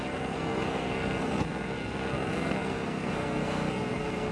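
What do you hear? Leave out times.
1970 Arctic Cat Panther 340's big single-cylinder two-stroke snowmobile engine running steadily while towing a caboose sled.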